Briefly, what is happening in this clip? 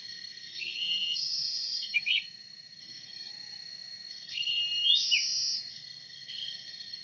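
Cucak ranting bird calls used as a lure.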